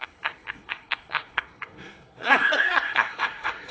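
A man laughing hard in quick, even "ha-ha-ha" pulses, about four or five a second, breaking into a louder, higher-pitched burst of laughter about two and a half seconds in.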